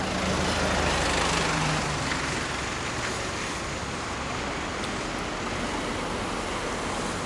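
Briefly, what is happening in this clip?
Road traffic going by.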